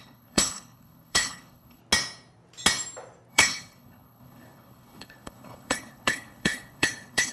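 Hammer blows on a steel drift driven through a hole in a red-hot bar on an anvil, ringing metal on metal: six steady blows about three-quarters of a second apart, a short pause, then a quicker run of five lighter strikes and one more blow near the end. The drift is being beaten through to open the punched hole wider.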